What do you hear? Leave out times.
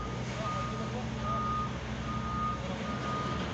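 Doosan wheeled excavator's diesel engine running, its engine note shifting, with the travel alarm beeping at a steady repeating rate as the machine drives.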